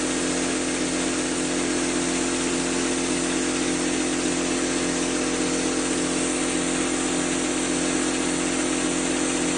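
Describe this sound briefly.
Drywall texture-spraying rig's motor running steadily with an even hum that does not change.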